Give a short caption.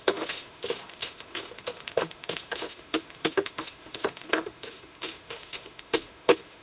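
Lumps of hardwood charcoal clinking and knocking against each other and the clay stove as they are stirred with tongs.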